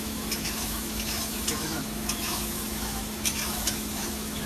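A long-handled metal spatula stirring a thick egg and chana dal masala in a black wok, the food sizzling as it fries, with scattered sharp scrapes and clicks of metal against the pan. A steady low hum runs underneath.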